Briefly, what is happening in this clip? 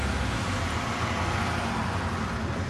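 Car engines running at a track's start area in a steady low rumble.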